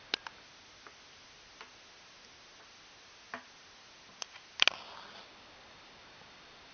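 A few light scattered clicks and taps, then about five seconds in a sharp strike and a brief hissing flare of a match being lit.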